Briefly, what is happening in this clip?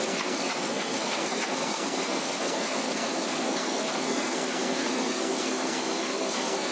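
Komori Lithrone 426 four-colour sheetfed offset press running: a steady, dense mechanical clatter of very fast ticks with a high hiss throughout.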